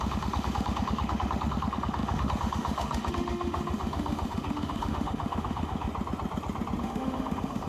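Motorcycle engine running steadily with a rapid, even pulse.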